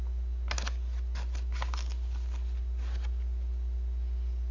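Spoon scooping granulated xylose sugar from its bag: a few short scraping, rustling strokes from about a second in to about three seconds in, over a steady low electrical hum.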